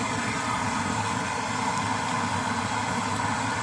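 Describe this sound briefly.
Steady rushing of a 1920s Primus pressure stove burner under a frying pan, with steak sizzling in the pan.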